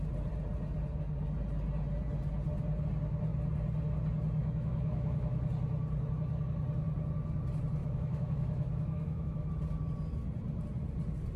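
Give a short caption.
Bus engine running as the bus drives, heard from inside the passenger saloon as a steady low drone.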